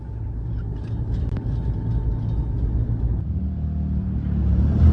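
Low rumble of a train running, with a faint steady whine. About three seconds in it gives way to street traffic, with a vehicle engine running close by and growing louder.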